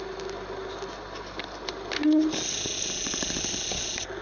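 Small camera zoom motor whirring for about a second and a half past the middle, over a faint steady fan hum, with a brief soft hummed voice sound just before the whir.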